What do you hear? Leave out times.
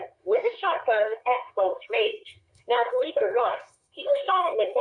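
A person talking continuously, the voice thin and narrow as over a telephone line.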